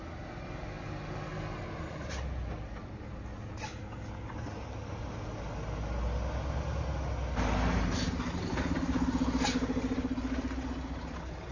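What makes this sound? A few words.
truck engine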